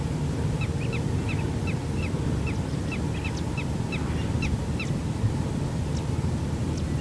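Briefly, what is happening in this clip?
Lakeside ambience.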